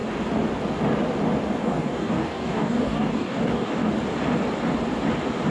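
LMS steam locomotive under way: a steady, dense rumble of the engine and train on the move, with no clear separate beats.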